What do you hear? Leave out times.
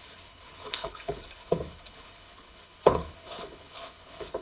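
Steel pipes being handled on the rim of a plastic tub.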